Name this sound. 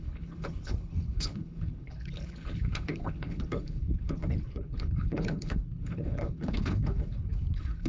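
fish splashing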